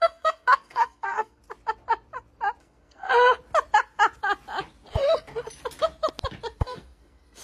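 A person laughing hard in rapid short bursts, several a second, with a few low thumps in the second half.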